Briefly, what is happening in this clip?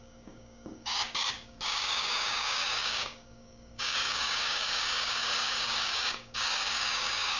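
Airbrush spraying white paint through a homemade screen nozzle cap, fed at 60 psi: loud bursts of hiss as the trigger is pressed and released, one long spell broken by brief gaps.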